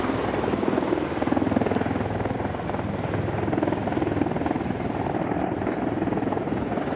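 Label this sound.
tiltrotor aircraft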